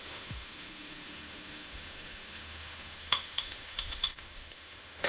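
Chopped onion, garlic and chili frying in oil in a pan, a soft steady sizzle, with a few sharp clicks and taps from a metal spoon and glass jar as tomato paste is scooped out and dropped into the pan, mostly in the second half.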